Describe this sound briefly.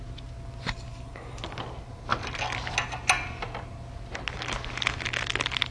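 Irregular metallic clicks and clinks as long bolts are handled and fitted through an aircraft engine's propeller flange, over a steady low hum.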